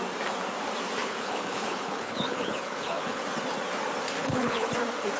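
Swarm of honey bees buzzing, a dense, steady hum, with two sharp knocks a little past the middle.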